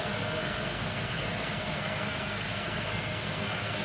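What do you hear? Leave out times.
A river ferry's engine running with a steady low drone.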